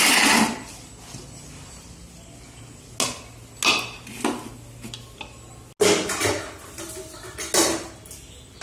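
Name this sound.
mixer grinder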